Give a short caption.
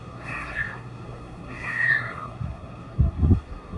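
A cat meowing repeatedly.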